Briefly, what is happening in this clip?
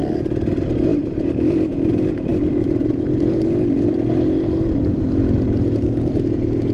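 The two-stroke single-cylinder engine of a 2006 KTM 200 XC-W enduro bike, running at a steady, fairly constant speed while the bike is ridden over a gravel trail.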